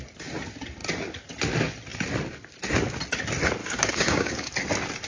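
Footsteps crunching in snow and ice close by, an irregular run of short crunches and clicks.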